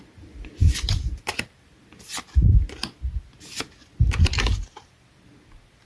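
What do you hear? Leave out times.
Pokémon trading cards being slid and flipped one behind another in the hand: irregular short card flicks and rustles, with a few soft low thumps.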